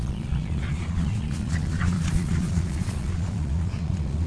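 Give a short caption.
Labrador puppies playing on grass: faint scuffling and small rustles over a low steady rumble.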